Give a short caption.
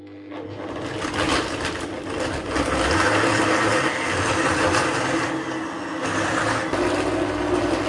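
Bosch kitchen machine's blender jug running loud, blending raw chicken pieces and ice into a meatball paste.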